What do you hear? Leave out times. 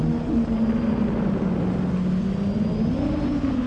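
9-inch FPV quadcopter's brushless motors and propellers whirring under throttle.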